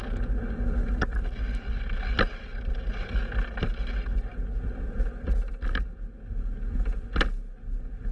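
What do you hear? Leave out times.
Steady low road rumble and street traffic heard while riding a fixed-gear bicycle through city streets.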